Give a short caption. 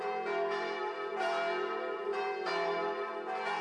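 Church bells ringing a peal.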